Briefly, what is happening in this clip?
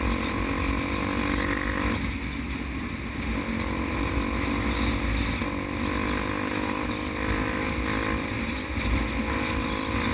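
Honda XR250 Tornado's single-cylinder four-stroke engine pulling as the bike rides and accelerates.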